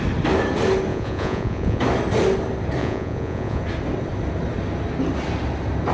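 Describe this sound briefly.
Roller ring-bending machine running, drawing stainless steel tube through its rollers and coiling it into rings: a steady motor hum with frequent metal clanks and rattles and short squeals of tube rubbing in the rollers.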